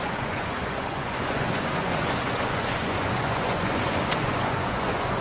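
Steady wash of sea waves with wind.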